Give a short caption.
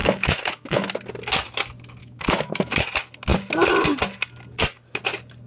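Nerf blaster fire, with foam darts hitting Lego bricks.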